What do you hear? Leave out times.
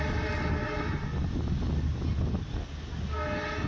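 EMD diesel locomotive's horn sounding.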